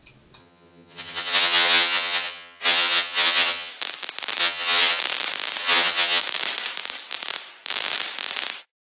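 Crackling wood fire: a dense run of snaps and pops that builds over the first couple of seconds and stops abruptly near the end.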